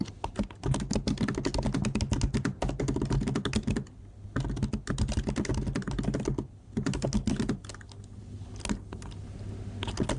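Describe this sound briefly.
Typing on a computer keyboard.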